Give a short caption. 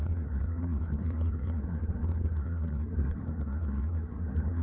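Strong wind buffeting the microphone of a bike-mounted Garmin VIRB action camera at riding speed: a loud, steady low rumble.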